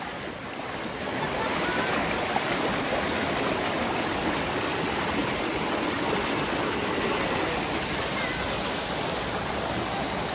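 Shallow river water rushing over rocks close to the microphone. It is a steady rush that grows louder about a second in.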